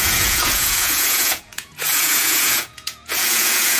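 Tramontina 10.8 V cordless drill-driver, which has no hammer mode, drilling an 8 mm masonry bit into a hollow ceramic brick. It runs for about two seconds, stops, then runs in two more short bursts.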